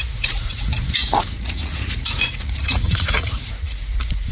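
Scattered light clinks and knocks of a metal pipe tent frame being handled and fitted together.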